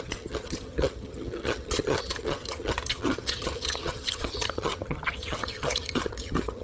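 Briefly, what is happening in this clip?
Close-up chewing of a mouthful of soft, powdery ice coated in matcha powder, with many small irregular crunches and crackles as the ice breaks up.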